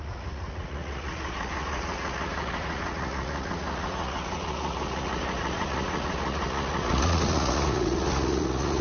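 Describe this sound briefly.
Iveco TurboTech 256M26 truck's diesel engine idling steadily, with an even low beat.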